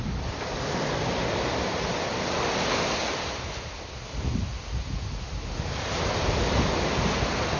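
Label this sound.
ocean waves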